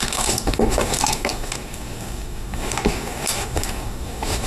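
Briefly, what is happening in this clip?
Utility knife cutting through packing tape and paper wrapping on a cardboard box: faint, irregular scraping and tearing with small clicks, and paper crinkling as the box is handled.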